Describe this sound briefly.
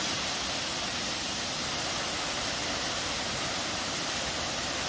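Mountain waterfall pouring down a rock face.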